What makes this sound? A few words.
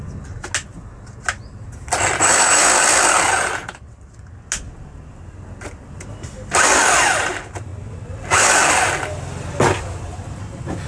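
power tool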